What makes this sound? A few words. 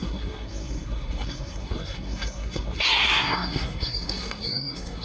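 cat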